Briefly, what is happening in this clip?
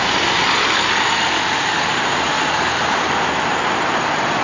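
City buses moving through traffic.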